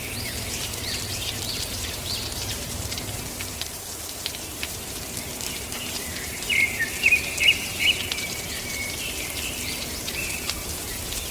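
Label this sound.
bird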